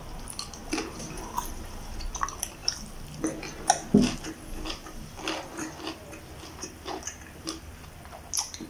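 A man chewing food with his mouth closed: soft, irregular clicks and smacks of chewing, faint, with a few louder ones about halfway through and near the end.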